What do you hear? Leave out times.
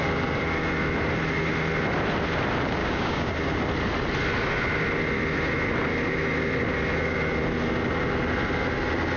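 Ski-Doo Expedition Xtreme snowmobile running under way along a trail, its engine held at a steady speed with track noise.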